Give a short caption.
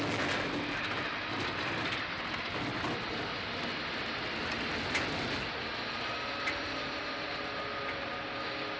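Mobile wood chipper with a hydraulic crane working: a steady heavy machine noise with a whine that wavers in pitch as the crane moves.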